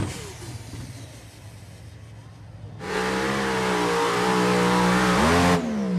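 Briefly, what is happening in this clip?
Competition pulling-tractor engines running at full throttle under load, in two loud runs.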